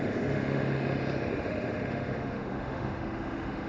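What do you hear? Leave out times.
David Brown 990 tractor's engine running as the tractor drives about.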